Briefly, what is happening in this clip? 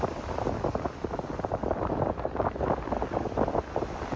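Strong wind buffeting the microphone in uneven gusts, heard as a dense, rapid crackle.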